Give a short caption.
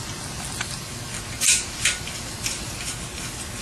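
A handful of light metallic clicks and taps.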